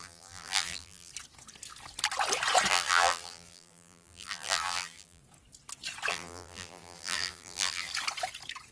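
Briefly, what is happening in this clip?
Hands sloshing and splashing through shallow muddy water in irregular bursts.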